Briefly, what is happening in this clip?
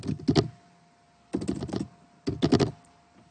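Computer keyboard typing: three quick bursts of keystrokes as a short word is typed.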